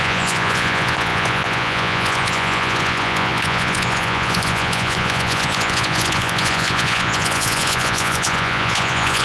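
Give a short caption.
Model locomotive packaging being handled.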